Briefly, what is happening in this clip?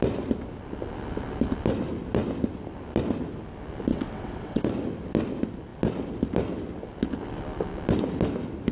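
Fireworks display.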